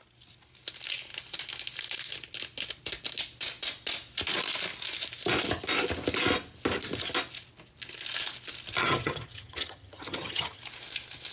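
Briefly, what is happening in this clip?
Packaging from an instant noodle cup crinkling and tearing as its packets are opened and handled, in quick irregular crackles.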